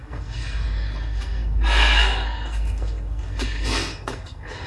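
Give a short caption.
A person breathing hard from exertion.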